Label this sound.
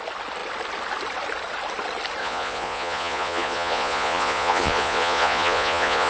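waterfall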